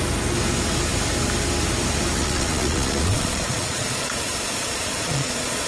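Steady hiss with a low hum from the MultiCam MG-205 CNC router's Z-axis ball-screw drive as it jogs the spindle head; the hum stops a little under three and a half seconds in, and the axis itself is virtually silent. A faint tick comes shortly after.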